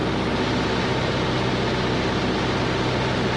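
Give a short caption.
Cessna 140's piston engine running at a steady, unchanging speed: a continuous drone with no change in pitch or level.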